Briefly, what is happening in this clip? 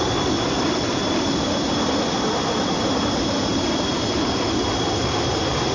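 Steady jet aircraft noise.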